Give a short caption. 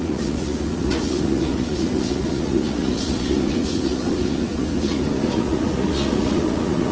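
Commercial gas wok burner that comes on suddenly and runs with a steady, loud rush of flame, with a few sharp metal clanks of a utensil against the wok.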